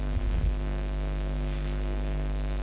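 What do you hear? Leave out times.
Steady electrical mains hum with a faint hiss under it.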